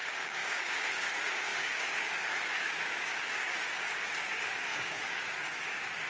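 Audience applauding steadily after a lecture, the clapping easing slightly near the end.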